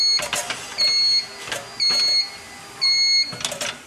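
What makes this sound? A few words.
waffle maker timer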